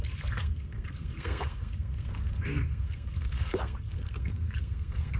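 Wind rumbling on the microphone over lapping river water, with scattered light clicks and rustles.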